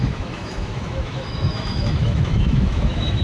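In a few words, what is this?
wind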